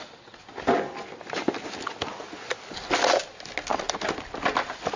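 Rustling and crinkling of a cardboard box and the plastic wrap inside it as a hand rummages through the packed parts. Scattered light knocks run through it, with one louder crinkle about three seconds in.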